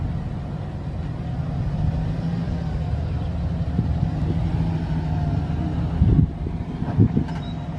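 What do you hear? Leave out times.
A 2009 Chevrolet Silverado 1500's 5.3-litre V8 gas engine idling steadily.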